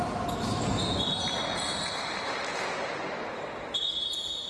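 Basketball game on a hardwood gym floor: the ball bouncing, sneakers squeaking and players' voices, echoing in the large hall. A shrill high squeal starts suddenly about four seconds in.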